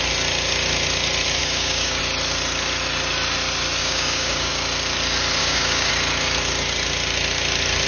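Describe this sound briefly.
Petrol pressure washer's 8 hp, 223 cc engine running steadily under load, driving its triplex pump, with the hiss of high-pressure water spraying from a bent nozzle wand.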